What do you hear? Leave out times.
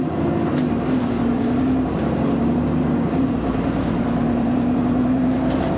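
Interior of an ADL Trident 2 double-decker bus with an Enviro 400 body on the move.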